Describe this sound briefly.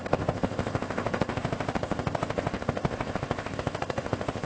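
Helicopter rotor and engine noise: a steady, very fast rotor chop over a constant low engine hum.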